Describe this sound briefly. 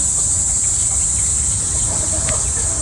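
Outdoor ambience.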